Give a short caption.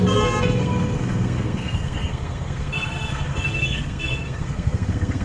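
Road traffic: vehicle engines running.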